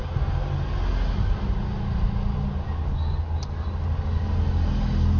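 Low, steady engine-like rumble with a hum, swelling a little near the end, and a single sharp click about three and a half seconds in.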